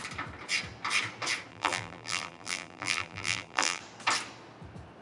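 Ratchet wrench with a 3/8 socket worked back and forth in quick strokes, tightening a bolt. Each back-swing gives a short rasp of pawl clicks, about two to three a second, and the strokes stop about four seconds in.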